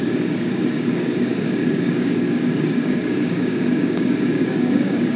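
Steady low rumble of room noise with a faint, constant high whine.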